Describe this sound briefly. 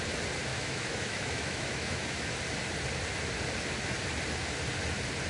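Steady rushing noise of flowing water, even and unbroken throughout.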